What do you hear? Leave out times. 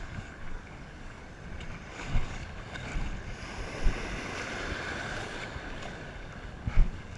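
Shallow surf washing and breaking in slow swells, with frequent short splashes of water right at the microphone and some wind noise.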